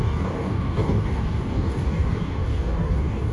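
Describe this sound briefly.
Steady rumble inside a Kawasaki & CRRC Sifang C151C metro car running along the line between stations.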